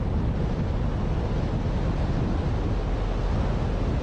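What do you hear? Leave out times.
A car driving: steady wind rush on the microphone over a heavy low rumble of road and engine noise.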